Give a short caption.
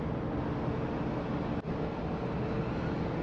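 Steady mechanical drone of machinery at a ferry berth, with a low hum under a noisy rush.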